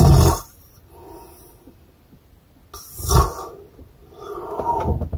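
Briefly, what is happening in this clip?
A man snoring in his sleep, picked up by a phone's microphone inside a truck.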